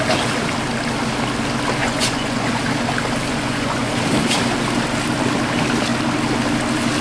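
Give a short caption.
Shallow rocky creek trickling steadily, with a four-wheel-drive's engine running at a low, steady pace underneath as it comes down the track to the crossing.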